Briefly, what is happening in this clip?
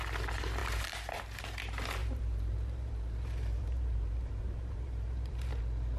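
Paper packaging being torn and crumpled by hand off a bubble-wrapped box.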